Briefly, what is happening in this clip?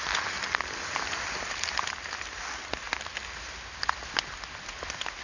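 Steady rain falling on wet leaf litter, dotted with scattered sharp clicks and light handling noise as a cep is picked out of the leaves by hand.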